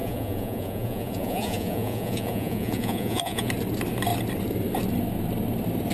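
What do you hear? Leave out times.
Helicopter engine and rotor running steadily, heard from inside the cabin.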